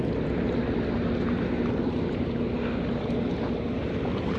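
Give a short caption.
Wind buffeting the microphone and water lapping around a paddled kayak, over a steady low hum from the machinery of the large ship moored nearby. Faint splashes and ticks come now and then as the paddle works.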